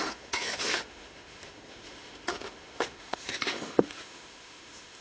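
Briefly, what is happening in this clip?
A metal spatula scraping and stirring noodles around a large aluminium pot in several strokes.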